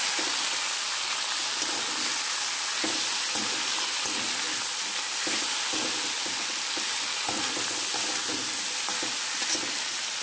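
Diced raw green mango frying in hot oil in a kadhai, a steady sizzle, with a spatula stirring through the pieces now and then.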